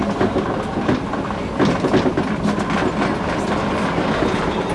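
Tram running along its track, heard from inside at the front: steady running noise with the wheels clattering over rail joints, including a cluster of knocks about two seconds in.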